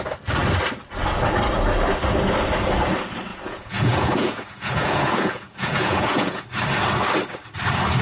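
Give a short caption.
Rubber squeegee dragged again and again through a water-soaked shaggy rug, forcing the rinse water out.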